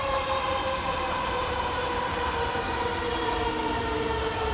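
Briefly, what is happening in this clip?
SL X60 electric commuter train running past with a whine of several tones that slowly falls in pitch, over a low rumble that grows louder.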